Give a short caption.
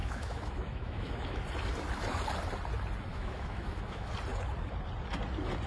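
Calm sea water lapping and splashing gently against shoreline rocks, with a steady low rumble of wind on the microphone.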